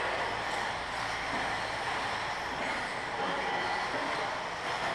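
Radio-controlled 2wd buggies racing on an indoor dirt track: a steady mix of electric motor whine and tyre noise, with a few sharp knocks from the cars.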